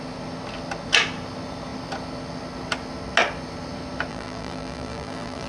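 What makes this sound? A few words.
screwdriver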